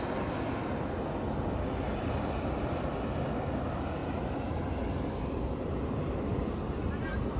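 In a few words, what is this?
hot spring steam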